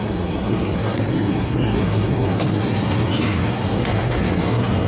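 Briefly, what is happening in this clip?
Low ambient background with faint chirping from birds or insects and a few soft clicks scattered through it.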